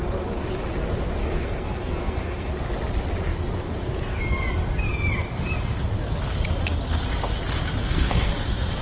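Steady low rumble of wind and tyre noise picked up by a camera riding on a bicycle over brick-paved street. A few short high chirps come about four and a half seconds in, and light clicks and rattles follow in the second half.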